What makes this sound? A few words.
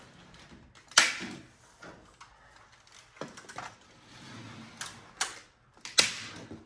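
power drill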